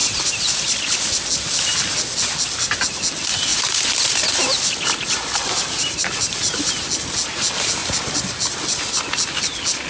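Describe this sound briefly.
Young elephant foraging in long grass: rustling and crunching as it pulls up and chews vegetation.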